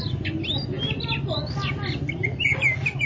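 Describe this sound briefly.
Oriental magpie-robin singing: a quick run of varied short chirps and whistles.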